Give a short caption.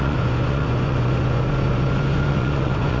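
Four-wheeler (ATV) engine running steadily as it rides along a woodland trail, a low drone whose pitch shifts only slightly.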